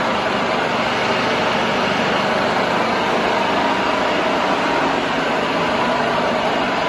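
Sachman bed milling machine running, a constant even mechanical hum with faint steady tones in it.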